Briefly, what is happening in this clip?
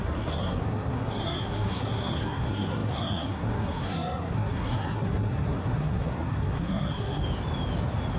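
Encon Crompton Greaves Princess ceiling fan running at steady speed, giving a constant low rushing noise. Small birds chirp over it in short runs of quick high notes, with a few sharp upward-sweeping calls.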